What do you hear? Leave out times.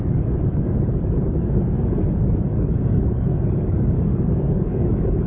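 Ducati Multistrada motorcycle under way: steady wind rush buffeting the mounted camera's microphone, with engine and road noise underneath.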